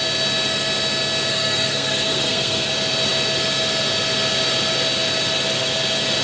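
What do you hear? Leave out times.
Helicopter engine and rotor heard from inside the cabin: a steady loud drone with a high turbine whine of several steady tones, as the helicopter climbs away after take-off.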